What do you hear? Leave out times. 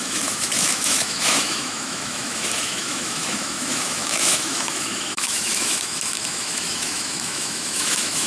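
Cut leafy branches rustling and crackling as they are spread and pressed down into a bed of leaves, with many sharp snaps and crackles scattered throughout. Insects buzz steadily behind as a thin, high, unbroken tone.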